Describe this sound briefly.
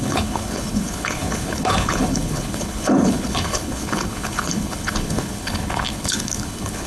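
Close-up mukbang eating sounds: biting and chewing fried potato wedges and chicken nuggets, with irregular wet mouth clicks and several louder bites spread through.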